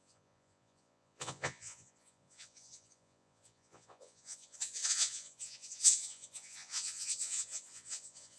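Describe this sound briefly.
Chef's knife cutting ginger slices into strips on a plastic cutting board.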